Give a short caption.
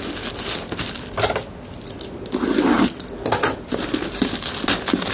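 Black plastic mailer bag being torn open and crumpled by hand: irregular rustling and crinkling with a few sharp, louder crackles.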